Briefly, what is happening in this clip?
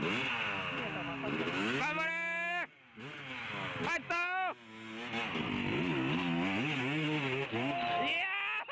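Off-road dirt bike engines revving hard, the pitch sweeping up and down repeatedly as the throttle is blipped.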